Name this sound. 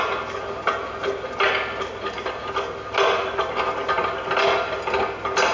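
engine stand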